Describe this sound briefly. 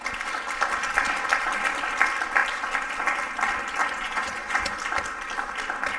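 Audience applauding.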